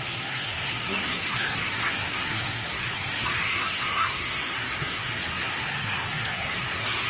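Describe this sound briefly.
Heavy rain falling steadily on waterlogged ground and tree leaves, an even hiss without let-up.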